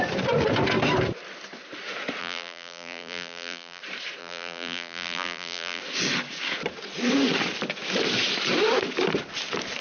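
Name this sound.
bulldozer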